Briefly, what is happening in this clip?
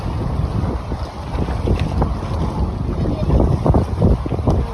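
Wind rumbling on the microphone over a small open boat moving across water, with water splashing at the hull.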